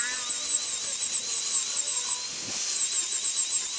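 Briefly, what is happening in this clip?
Angle grinder with a cutting disc running at speed and cutting into the metal rim of a woofer's frame: a steady high whine over a harsh grinding hiss.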